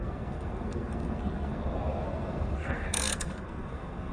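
Hand socket ratchet clicking as it works a tight tow-hook mounting bolt, with a short, sharp metallic clack about three seconds in.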